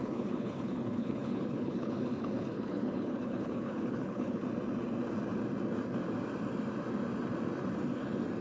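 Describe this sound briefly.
Handheld gas torch burning steadily, a continuous deep rush of flame as it heats a steel hook-knife blade for bending.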